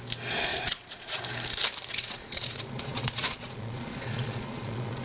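Foil trading-card pack wrapper crinkling as a pack of baseball cards is opened, in crinkly bursts over the first three and a half seconds, then softer rustling as the cards are handled. A low steady hum lies underneath.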